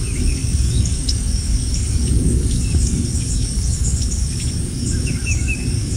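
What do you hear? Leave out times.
Insects buzzing steadily.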